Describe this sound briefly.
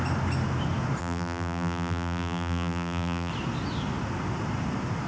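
Woodland ambience: faint, short bird chirps now and then over a steady outdoor hiss.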